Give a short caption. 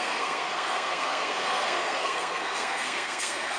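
Long freight train's cars rolling past: the steady rumble and clatter of steel wheels on rail, with a thin high wheel squeal and a few sharp clanks.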